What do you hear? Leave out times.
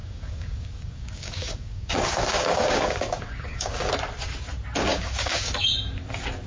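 Paper and plastic mailer packaging rustling and crinkling as it is handled: a kraft-paper envelope and plastic poly mailer bags being slid out and pushed aside.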